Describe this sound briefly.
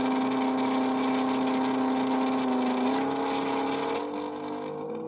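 Brushless 10-inch hoverboard hub motor spinning up on an ESC as its supply voltage is raised.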